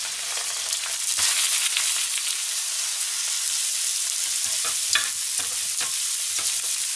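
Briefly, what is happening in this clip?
Hiroshima-style okonomiyaki frying in oil in a frying pan, a steady sizzle as the cabbage-and-pork stack is set on two frying eggs.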